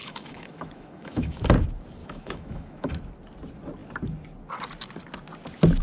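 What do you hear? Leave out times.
Irregular knocks, thumps and clatter from a freshly caught snapper and fishing gear being handled aboard a fishing kayak.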